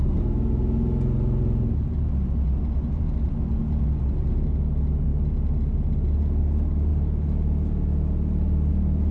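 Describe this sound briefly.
Cammed small-block Chevy V8 with long-tube headers and a loud aftermarket exhaust, heard from inside the cab of a 1983 Chevy C10 pickup while driving.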